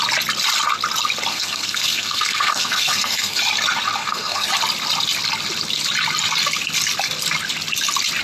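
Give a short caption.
Water from a garden hose splashing over a puppy's wet fur and onto brick paving, with a hand rubbing the wet coat.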